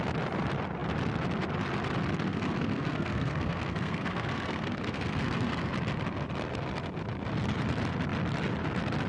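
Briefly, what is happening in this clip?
Wind rushing and buffeting over the microphone while riding a scooter at speed, mixed with the vehicle's road noise.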